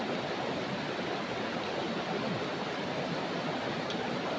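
River water running steadily: an even rushing of a stream flowing over rocks.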